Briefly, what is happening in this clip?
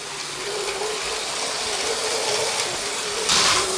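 Motorised Lego train running along the track.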